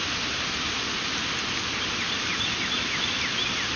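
Steady hiss of falling rain. About halfway through a bird starts a quick run of short, high, falling chirps, about four a second.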